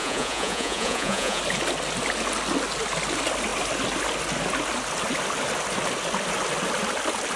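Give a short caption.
Shallow rocky stream running, with splashing as someone wades and grabs in the water.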